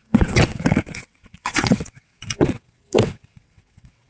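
Handling noise on a phone's microphone as the phone is fumbled with: several short rustles and bumps, two of them sharper knocks near the middle.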